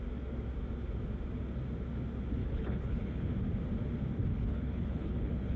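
Mini Cooper S 2.0-litre turbo engine and road noise heard from inside the cabin, a steady low hum, with a short knock about four seconds in.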